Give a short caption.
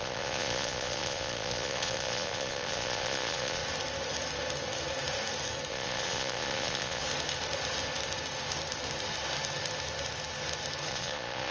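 Stick welding arc with 6010/6011 electrodes, crackling and frying steadily as beads are run.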